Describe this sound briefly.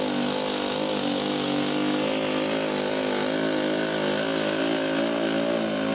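Pulling tractor's engine at full throttle as it drags the sled down the track, its pitch wavering up and down as it labours.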